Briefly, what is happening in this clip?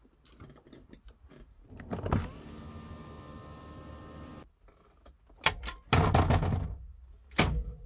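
A string of car-interior mechanism sounds.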